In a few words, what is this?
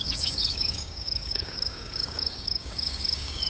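insects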